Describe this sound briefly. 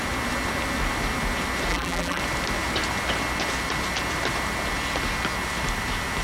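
A horse walking on dry grass, its hooves giving a few soft, irregular knocks over a steady hiss.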